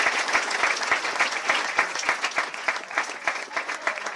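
Audience applauding after a speech, the applause thinning out into scattered, fairly regular single claps that fade toward the end.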